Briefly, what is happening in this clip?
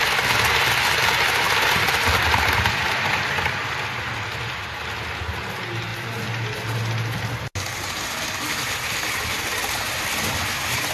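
Model train running on the layout.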